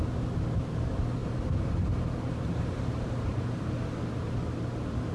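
Steady low rumble of slow-moving street traffic.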